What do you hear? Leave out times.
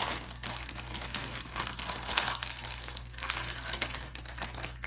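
Plastic snack packet of bacon flavoured fries crinkling irregularly as it is handled and opened.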